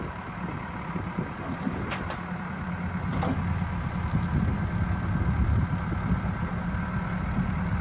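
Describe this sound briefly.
Backhoe loader's diesel engine running as it drives and moves a large oak log in its front bucket.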